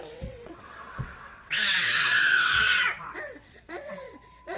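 A toddler's long, high-pitched squeal, about a second and a half, falling in pitch at the end. A few low thumps come before it, with softer little vocal sounds after.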